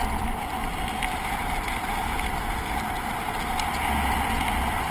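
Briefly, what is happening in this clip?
Steady rolling noise of a bicycle riding along a paved trail, with wind rumble on the microphone and a few faint clicks.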